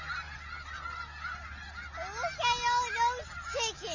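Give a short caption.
A large flock of white geese honking together in a constant chatter of overlapping calls.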